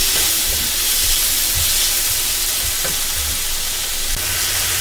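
Chopped onions and tomatoes sizzling steadily in a nonstick frying pan, with a few light scrapes of a wooden spatula stirring them.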